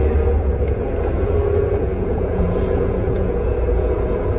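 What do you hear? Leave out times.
Tractor-trailer's diesel engine running steadily, heard from inside the cab as a low rumble.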